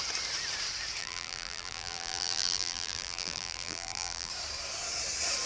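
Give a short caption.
Electric motors and geartrains of scale RC crawler trucks whining as they drive through mud, rising and falling with the throttle, with voices talking in the background.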